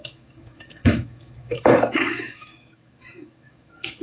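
A few separate clinks and knocks of dishes and cutlery being handled: a dull knock about a second in, two sharper clinks around the middle, and two quick light clinks near the end.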